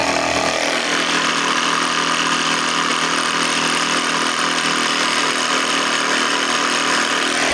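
A small 12V car tire-inflator air compressor running steadily, its motor and piston going but pushing no air out of the chuck: the cylinder head bolts are loose, so it makes no compression.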